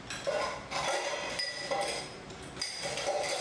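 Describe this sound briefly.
Dishes and cutlery clinking and clattering in a kitchen.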